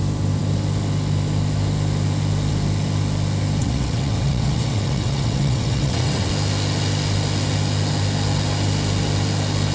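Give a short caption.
Hot-air rework station blowing steadily onto a laptop motherboard while a replacement MOSFET is soldered in: an even airy hiss over a steady low fan hum.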